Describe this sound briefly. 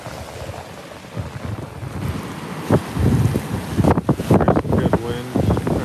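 Tropical-storm wind gusting hard against the microphone, with rain.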